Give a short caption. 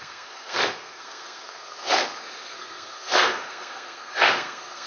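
LNER B12 steam locomotive pulling away with its train.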